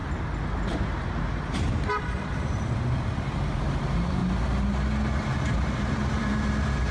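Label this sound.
garbage truck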